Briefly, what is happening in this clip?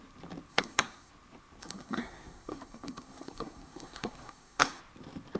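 Flathead screwdriver prying and scraping at a dirt-packed plastic push-pin clip in a car's plastic wheel-well liner: irregular small clicks and scrapes of metal on plastic as the clip is worked loose.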